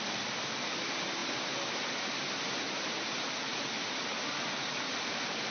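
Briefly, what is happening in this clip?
Fountain water jets shooting up and splashing back into the pool.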